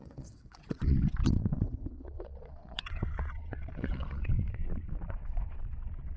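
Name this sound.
water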